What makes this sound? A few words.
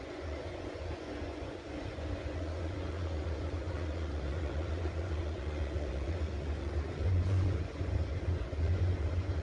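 machine hum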